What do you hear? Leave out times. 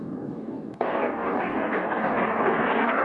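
A munition exploding on impact.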